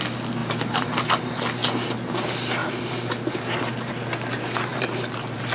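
Close-up chewing and biting of a soft sub sandwich stuffed with cold cuts and lettuce, with many short, wet mouth clicks and smacks.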